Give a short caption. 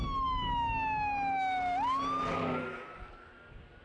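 A siren wailing.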